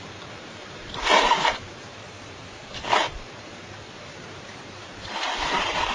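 Bowl scraping across a hard floor in three short noisy bursts, the last the longest at about a second and a half, as the cats push it about while drinking.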